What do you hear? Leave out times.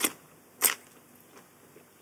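Close-up eating sounds.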